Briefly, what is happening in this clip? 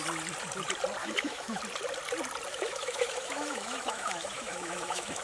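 Shallow stream flowing over rocks: a steady rush and trickle of water.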